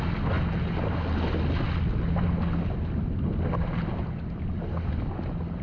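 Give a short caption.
Yamaha SHO jet ski engine running steadily, with wind buffeting the microphone.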